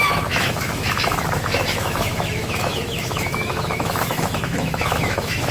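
Muscovy ducks, white ducks and a goose feeding from a metal tray: a fast, steady clatter of bills dabbling and pecking at the feed against the metal. There is a short call right at the start and faint high chirps in the middle.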